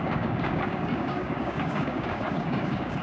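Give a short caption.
Long Island Rail Road M7 electric multiple-unit train passing at speed. A steady rumble runs under many sharp clicks of the wheels over rail joints.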